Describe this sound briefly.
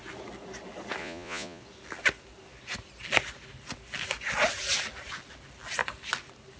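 Rubber-gloved hands folding and handling a silk scarf: irregular rustling of fabric against glove, with scattered short clicks and rubs.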